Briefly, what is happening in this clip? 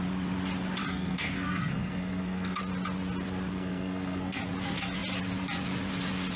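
Metal wok spatula and ladle scraping and clanking against a large wok and plates as fried noodles are stir-fried and scooped out, with frying sizzle over a steady mechanical hum.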